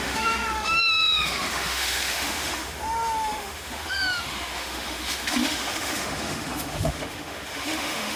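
Calico kitten meowing: about four short, high-pitched mews, each falling in pitch, in the first half, over a steady rush of wind and surf. A couple of soft knocks follow later.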